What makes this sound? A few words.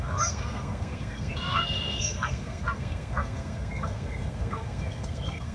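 goose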